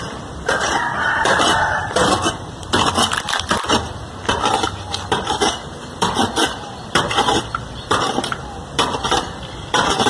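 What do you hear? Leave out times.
A blade repeatedly chopping and scraping into dry, hard sandy soil to dig a hole.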